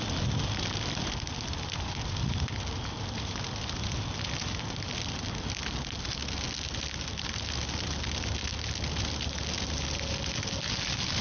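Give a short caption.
Grass fire burning through dry prairie grass in a prescribed burn: a steady rushing noise with many sharp crackles and pops.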